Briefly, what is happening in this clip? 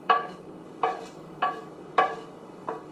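A wooden spoon tapping against a frying pan as sauce is scooped out of it.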